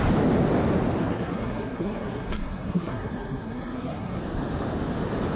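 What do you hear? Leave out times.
Choppy sea surf washing in and breaking around the water's edge.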